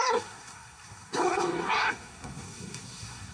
Sound effects > Animals
You can hear a Norwegian Forest Cat making her way home through the garden. She pauses to greet the garden with a soft meow, gives her fur a good shake, and meows once more.
animal, animals, cat, creature, greeting, growl, hello, meow, moan, outdoor, pet, purr